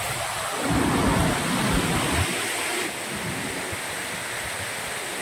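Steady rush of flowing river water, with an uneven low rumble of wind on the microphone underneath.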